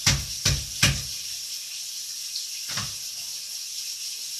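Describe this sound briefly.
Knife chopping on a cutting board.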